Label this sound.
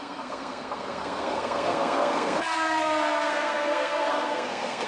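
train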